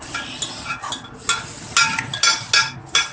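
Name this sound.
pot and utensil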